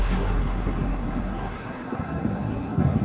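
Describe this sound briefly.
Thunderstorm sounds.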